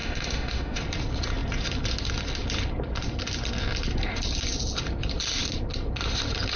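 Wrapping on a tiny gift package crinkling and tearing as fingers work at it: a dense, irregular run of crackles and small rips. The package is stubborn to get open.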